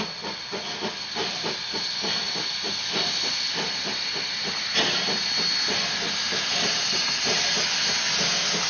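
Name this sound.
steam locomotive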